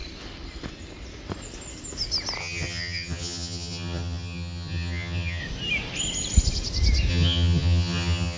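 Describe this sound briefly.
Several songbirds singing outdoors, with many overlapping chirps and trills.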